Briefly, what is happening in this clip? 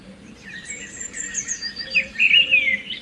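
Several birds singing together in a morning chorus: overlapping songs.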